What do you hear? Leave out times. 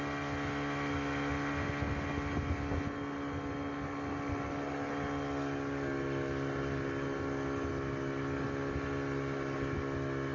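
Engine of a speedboat towing a banana boat, running steadily at speed, its pitch shifting slightly a couple of times.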